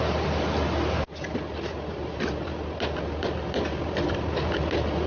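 A steady hiss for about a second and a half, then, after a sudden break, a string of sharp, irregular clicks and taps: fingernails picking and tapping at the edge of the packaging of a GoPro head strap accessory box.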